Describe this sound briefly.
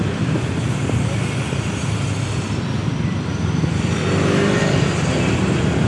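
Motor scooter running steadily at riding speed in town traffic, its engine hum mixed with road and wind noise.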